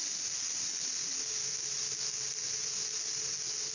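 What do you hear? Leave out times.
Minced garlic sizzling in hot oil in a nonstick frying pan.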